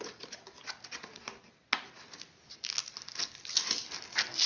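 Plastic and paper parcel packaging crinkling and tearing as it is worked open by hand, with a sharp snap about two seconds in and the loudest crinkling near the end.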